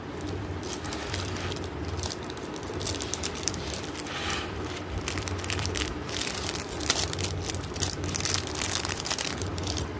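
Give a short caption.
Plastic packaging and bubble wrap crinkling and rustling as a jewelry parcel is unwrapped by hand.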